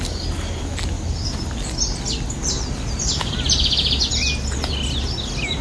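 Small songbirds singing, a canarinho (saffron finch) and a bigodinho (lined seedeater): quick buzzy trills and short sliding whistles, busiest in the middle, over a steady low rumble.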